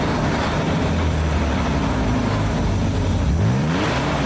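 Saab 900 convertible's V6 engine accelerating under hard throttle: its pitch climbs, holds steady for a couple of seconds, then climbs again about three and a half seconds in.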